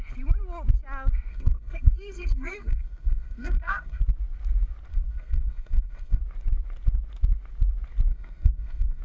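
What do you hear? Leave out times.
Running footsteps on a dirt forest trail, a steady train of footfalls, over a low rumble from the moving camera's microphone.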